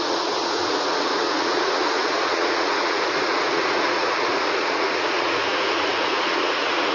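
Steady, even rushing hiss that holds at one level throughout, with no clicks or changes.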